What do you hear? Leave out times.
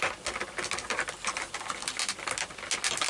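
Clear plastic packaging insert of a Funko Pop box crinkling and clicking as the vinyl figure is handled and fitted into it.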